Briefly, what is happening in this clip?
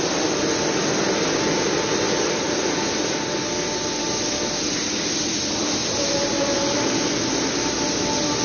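Christ car wash air dryer blowers running with a steady noise of blown air.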